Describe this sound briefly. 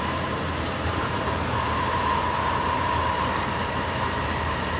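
Volvo B7TL double-decker bus heard from inside the cabin while under way.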